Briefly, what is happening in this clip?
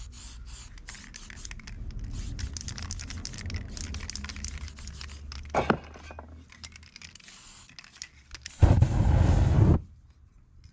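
Aerosol spray-paint cans hissing in separate short bursts, with busy scraping, crackling and tearing of paper and stencils being worked over the board in between.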